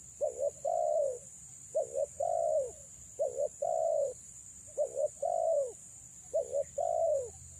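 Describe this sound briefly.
Female spotted dove cooing over and over.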